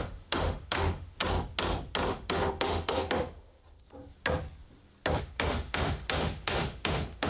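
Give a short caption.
A hammer striking nails into wooden floor planks.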